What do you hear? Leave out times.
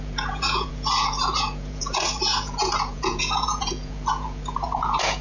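Thin plywood pieces being handled and pushed into slots by hand: faint, irregular small wooden clicks, taps and scrapes.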